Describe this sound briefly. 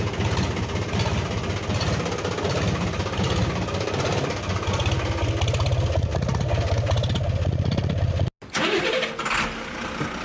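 Vehicle engine running and idling.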